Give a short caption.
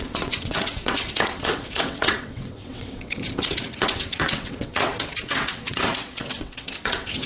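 Magformers magnetic plastic tiles clicking and clacking against each other in quick, irregular succession as they are snapped together at speed.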